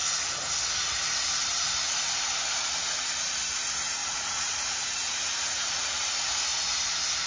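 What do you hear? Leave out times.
Pressure washer wand spraying a high-pressure jet of water onto carpeted car floor mats: a steady hiss of spray.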